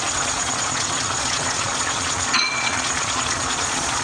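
Beef and tomato curry sizzling steadily in a frying pan, with a single brief clink about two and a half seconds in.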